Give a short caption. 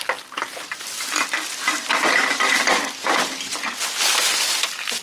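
Plastic bags crinkling and rustling as they are loaded into a kei truck's cargo bed.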